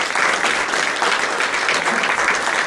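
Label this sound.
audience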